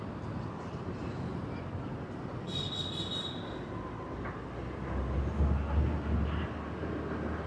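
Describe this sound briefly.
Outdoor traffic noise: a steady rumble of passing vehicles.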